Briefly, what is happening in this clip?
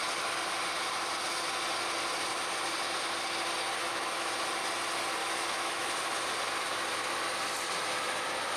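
Claas Lexion 660 combine harvester running while cutting spring barley: a steady mechanical noise of its engine and threshing machinery, with several steady humming tones on top.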